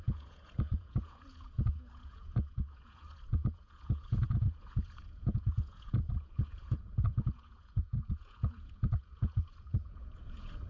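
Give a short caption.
Wading through ankle-deep sea water over sand: irregular splashing and sloshing, mixed with wind buffeting the microphone.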